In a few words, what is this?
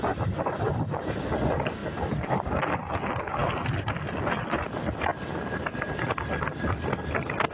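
vehicle horn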